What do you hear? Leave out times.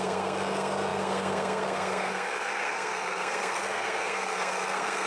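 John Deere 8410 tractor's six-cylinder turbo diesel engine running steadily under heavy load while pulling a three-bottom plough through wet, sticky soil.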